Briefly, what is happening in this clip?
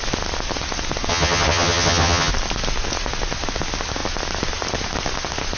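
Light rain falling on an umbrella held overhead: many separate drops tapping on the canopy over a steady hiss of rain on wet paving.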